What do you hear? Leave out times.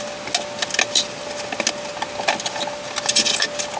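Hand work setting marble tile: scattered clicks, taps and rattles as tiles are pressed and adjusted.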